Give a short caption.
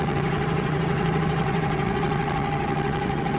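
Steady hum of a combine harvester and tractor unloading grain into a chaser bin.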